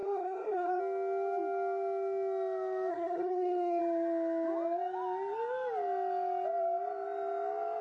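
Several wolves howling together in chorus, long drawn-out notes at different pitches overlapping. One voice swoops up and back down a little past the middle.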